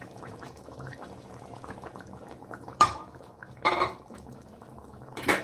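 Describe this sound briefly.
Egg curry simmering in a steel kadai with a faint bubbling crackle.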